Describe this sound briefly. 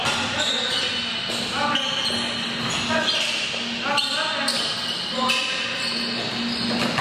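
Indoor pickup basketball in an echoing gym: a basketball dribbled on the hard court, sneakers squeaking, and players' indistinct shouts and chatter, over a steady low hum.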